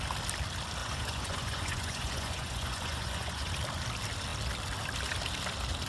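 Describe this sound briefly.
Steady trickle of running water, with a low rumble underneath and a few faint clicks.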